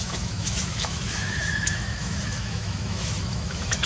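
Steady low outdoor background rumble, with a brief faint high squeak about one and a half seconds in and a few sharp clicks near the end.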